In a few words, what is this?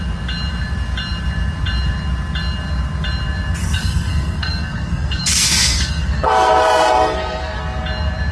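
train horn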